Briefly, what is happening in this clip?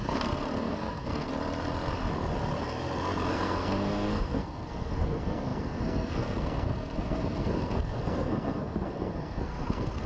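Dirt bike engine running under way, its revs repeatedly climbing and dropping as the throttle is worked.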